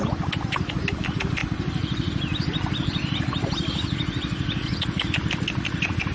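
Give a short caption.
A small engine running steadily with a fast, even low throb.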